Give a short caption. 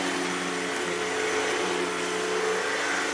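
Hoover Total Home Pet upright vacuum running steadily, its motor hum repeatedly dipping and recovering in pitch as it is worked back and forth over carpet, with a rushing of air over the hum.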